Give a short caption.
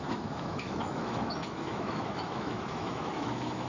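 Heavy loaded diesel lorries driving slowly past one after another on a rough road, their engines running with a low drone and their bodies giving many short knocks and rattles.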